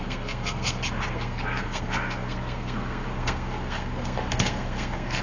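Maltese puppy panting faintly in short, quick breaths, about four a second at first, then less regular.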